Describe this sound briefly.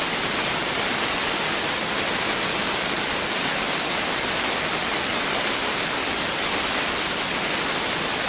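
Steam locomotive No. 13065, an LMS Hughes-Fowler 'Crab' 2-6-0, making a loud, steady hiss of escaping steam from around its cylinders as the train starts.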